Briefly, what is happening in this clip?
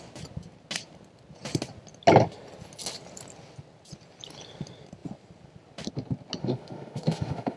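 A small kindling fire of pine needles, sticks and dry moss crackling while the tinder is handled and pushed onto it, giving irregular sharp snaps and rustling.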